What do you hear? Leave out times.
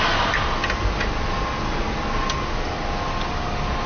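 Scattered light metallic clicks and taps of screws, bolts and hand tools being handled while the engine's oil pan screws are put in, over a steady mechanical hum.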